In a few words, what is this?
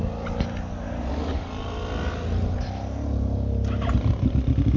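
ATV engine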